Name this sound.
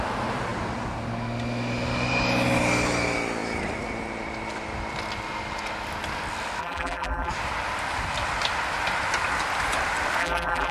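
vehicle engine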